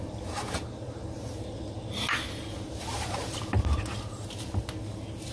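Metal clinks and knocks of hand tools on a car battery's terminal clamps and hold-down as the battery is being disconnected. A sharp clink about two seconds in is the loudest, with a knock a second and a half later and a few lighter clicks around them.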